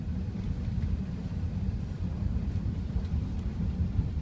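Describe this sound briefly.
Steady low rumble of Airbus A380 cabin noise, engines and airflow heard from inside the cabin during landing.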